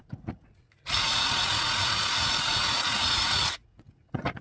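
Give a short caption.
Cordless drill spinning a wire wheel brush against a cast copper coin clamped in a bench vise, scrubbing the scale off its face.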